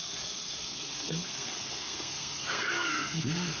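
Steady high chirring of crickets and other insects, with a single sharp click about a second in and faint voices near the end.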